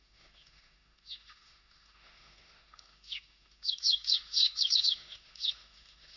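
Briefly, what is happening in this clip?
Small songbirds calling at a seed feeder: short, sharp high chirps.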